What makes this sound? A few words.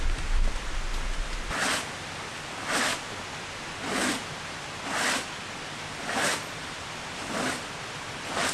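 swishing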